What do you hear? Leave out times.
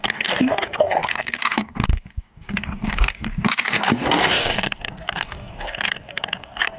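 Water sloshing and bubbling around a GoPro camera in its waterproof housing as it goes into and moves through a swimming pool, heard muffled through the housing, with many clicks and knocks.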